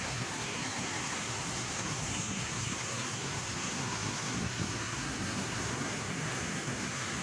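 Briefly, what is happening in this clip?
Steady, unbroken noise of coal pouring from a shiploader spout into a bulk carrier's cargo hold while the loading machinery runs.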